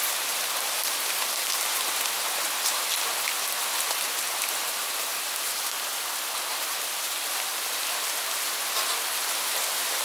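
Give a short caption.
Light rain falling steadily: an even hiss with many separate drops ticking through it at irregular moments.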